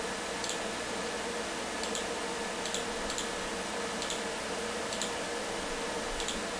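Computer mouse button clicking: single short clicks about once a second as form fields are selected, over a steady hiss.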